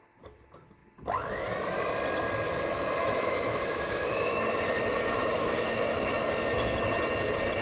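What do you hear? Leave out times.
A few knocks and clinks of bowls being handled.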